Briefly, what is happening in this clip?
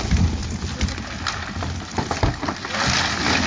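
Dry reed stalks rustling and crackling as a large bundle of reeds is pulled across wooden roof poles.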